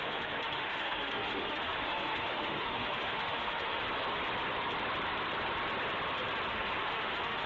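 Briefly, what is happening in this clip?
OT-64 SKOT eight-wheeled armoured personnel carrier on the move over a rough dirt track, heard from on board: its Tatra V8 diesel and running gear make a steady, terribly loud din.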